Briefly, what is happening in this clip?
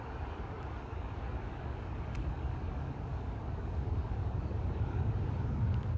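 Steady low rumble of a taxiing Boeing 737 airliner's jet engines at taxi power, heard across the airfield.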